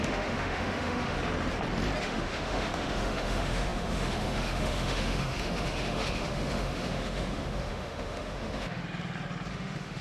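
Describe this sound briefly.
Heavy container trucks driving past close by, their diesel engines running under a steady wash of traffic noise, with a few short sharp sounds along the way.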